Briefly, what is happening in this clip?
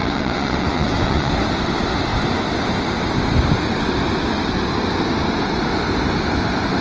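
Usri Falls waterfall: a steady, even rush of water pouring over rocks.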